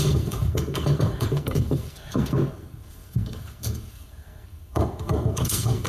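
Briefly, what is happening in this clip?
Hand screwdriver driving a screw through a steel tape-measure element into PVC pipe.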